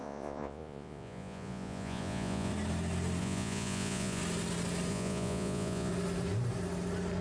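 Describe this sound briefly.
Several sports car engines revving and accelerating hard past one after another.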